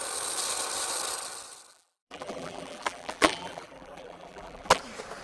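A steady rushing noise fades out about one and a half seconds in. After a brief gap, skateboard wheels roll on concrete. The board clacks twice as it pops onto a metal handrail and grinds along it, then lands with a loud, sharp clack about four and a half seconds in and rolls on.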